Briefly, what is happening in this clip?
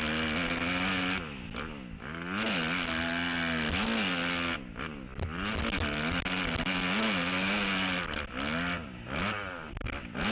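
125cc two-stroke motocross bike engine ridden hard: the pitch climbs as it revs out and drops off again and again on shifts and off the throttle, heard from the rider's helmet camera.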